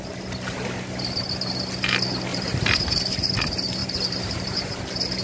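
Steady outdoor background: a low hum and a thin, high, steady whine, with a few short knocks about one and a half to three and a half seconds in.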